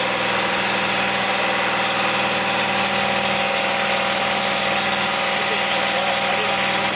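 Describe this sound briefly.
Excavator-mounted hydraulic core drill boring into rock with water flushing: a steady, high-pitched grinding hiss.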